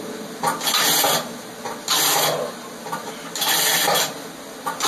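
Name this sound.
sewing machine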